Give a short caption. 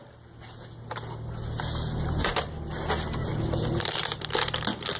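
A plastic water bottle crinkling as it is handled and knocking down onto concrete after flips: a few sharp knocks.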